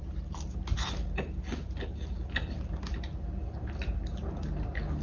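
A person biting into and chewing pufuleți, Romanian puffed corn snacks: faint, irregular crunching.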